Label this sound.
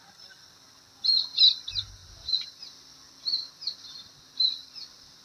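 bird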